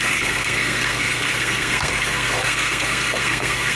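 Commodore 1571 floppy drive with its Mitsumi mechanism running while it loads a program from disk: a steady whirring hiss, with a sharp click at the start and another about two seconds in.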